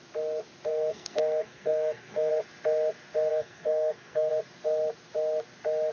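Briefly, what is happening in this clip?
Landline telephone's fast busy (reorder) tone from the handset.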